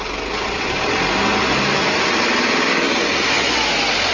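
Toyota Hilux Surf's intercooled turbo diesel engine revved up from idle about a second in, held at higher revs, then easing back near the end.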